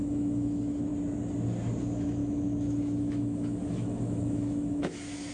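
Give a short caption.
Ex-Eidan 3000 series electric train standing at a station, its onboard equipment giving a steady hum with one strong constant tone.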